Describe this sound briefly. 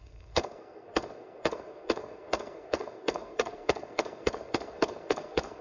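Daewoo K2 (Max II) 5.56 mm rifle fired in rapid semi-automatic strings, about twenty shots.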